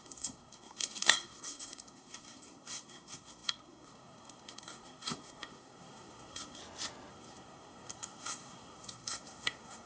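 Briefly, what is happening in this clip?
Miniature kitchen knife cutting through an onion and tapping on a wooden cutting board.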